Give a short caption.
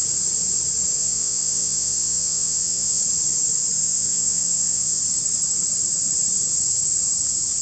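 Steady high-pitched chorus of insects, one even drone without a break.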